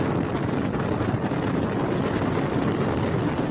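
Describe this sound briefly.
Onboard sound of a Kawasaki Ninja 400 ridden fast: its parallel-twin engine running under load beneath heavy wind rush on the microphone.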